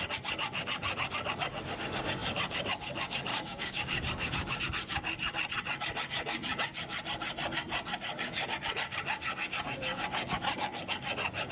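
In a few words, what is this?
metal abrading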